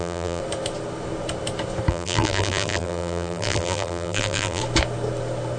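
Typing on a computer keyboard: a few scattered keystrokes at first, then quick runs of key clicks from about two seconds in, over a low steady hum.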